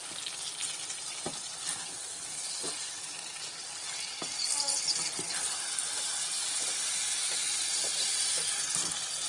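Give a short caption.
Boal fish pieces and flat beans sizzling in hot spiced masala in a metal pot, stirred with a wooden spoon that knocks against the pot now and then.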